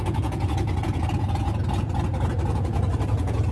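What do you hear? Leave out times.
A V8 engine running loudly and steadily in an open engine bay.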